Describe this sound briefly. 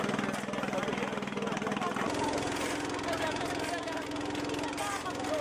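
An engine running steadily.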